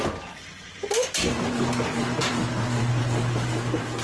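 Kitchen microwave oven started: a door click and a sharp clunk about a second in, then a steady low electrical hum as it runs.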